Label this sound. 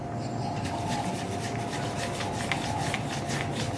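pencil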